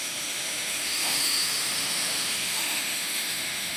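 Construction hoist's electric rack-and-pinion drive running steadily, with a faint motor hum, as the car travels along the toothed mast while it is being greased.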